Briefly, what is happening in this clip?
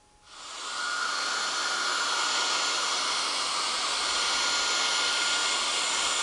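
Handheld hair dryer blowing on wet watercolour paper to force it dry.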